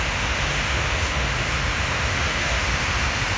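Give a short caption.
Heavy rain falling in a steady loud hiss over a street.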